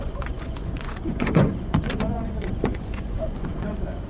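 Clicks and light knocks inside a vehicle's cabin, with one sharp, loud knock about one and a half seconds in, over a steady low hum.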